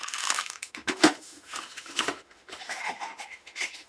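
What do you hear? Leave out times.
Trading-card pack wrappers, 2020 Panini Select soccer packs, being torn open and crinkled by hand, with cards and plastic handled in between.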